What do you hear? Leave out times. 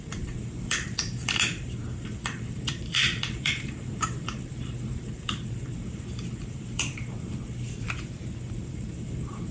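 Tweezers and small metal parts clicking and tapping against an iPod mini's metal case as an internal bracket is worked into place. Scattered sharp clicks, about seven in all.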